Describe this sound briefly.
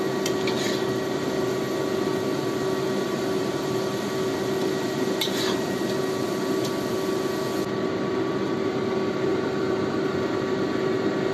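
Metal spatula scraping and tapping against a wok as stir-fried prawns are stirred and scooped onto a plate, in scattered strokes over a steady hum.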